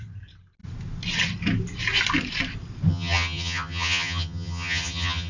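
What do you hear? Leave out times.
A hand swishing water and spices around in an aluminium cooking pot.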